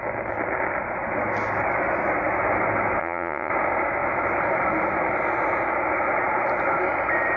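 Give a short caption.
Tecsun H-501x shortwave receiver in upper-sideband mode giving steady band noise as it is tuned up past 14.9 MHz, with a few short whistles and clicks as it passes signals.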